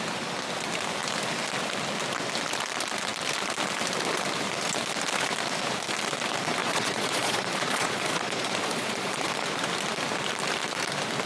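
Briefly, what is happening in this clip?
Heavy rain hitting a tent's fabric, heard from inside the tent: a steady hiss full of sharp drop hits.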